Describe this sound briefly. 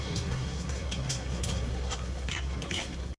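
Close eating sounds: scattered small clicks and smacks from chewing and from fingers picking apart fried fish on a steel plate, over a low steady hum.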